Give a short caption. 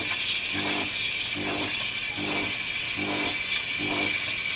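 Espresso machine steam wand hissing steadily in a jug of milk, its tip held just under the surface to draw air in and froth the milk for a cappuccino.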